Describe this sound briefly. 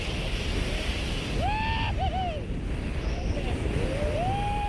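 Heavy wind rush over the microphone of a tandem paraglider flying steeply banked turns, constant throughout.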